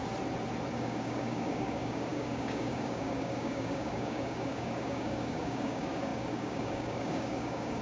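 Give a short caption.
Steady fan-like hum and hiss of a ventilation unit.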